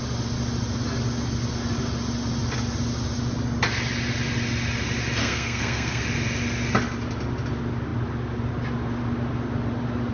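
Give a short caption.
Horizontal pneumatic cheese-cutting machine working a stroke over a steady low hum.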